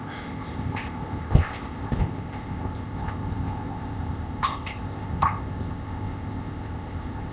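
A few light clinks and knocks of cookware being handled, two of them near the middle with a short ring, over a low steady hum.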